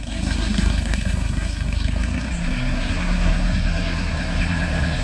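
Hymer motorhome's engine running at a steady idle.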